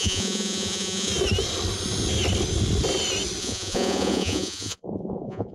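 Cordless drill turning a step drill bit through the oiled sheet-metal roof of a van, enlarging a pilot hole to 15 mm: a steady high whine that dips briefly in pitch about once a second. It stops about four and a half seconds in, followed by a few light clicks and rustles.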